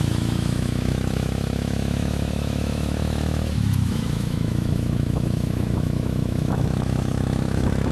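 Motorcycle engine running steadily while riding along a street, heard up close from the bike. The engine note shifts briefly about three and a half seconds in, then carries on.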